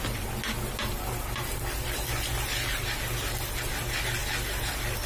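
Margarine sizzling as it melts in a wok, stirred with a wooden spatula that clicks against the pan a few times in the first two seconds.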